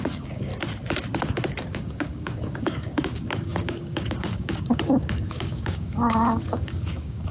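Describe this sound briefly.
Chickens pecking seeds from a plastic tray, their beaks tapping it in quick, irregular clicks.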